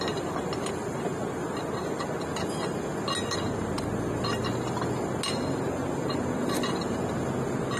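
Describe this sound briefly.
Scattered light metallic clinks of hand tools against metal parts during a power take-off clutch repair, over a steady background rumble.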